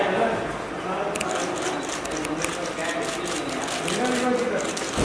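Several people talking and calling out indistinctly, with short clicks scattered through from about one and a half seconds in.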